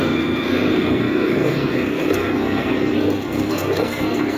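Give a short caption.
Motorcycle engine running at a steady pitch under way on a rough dirt road, mixed with road and wind noise.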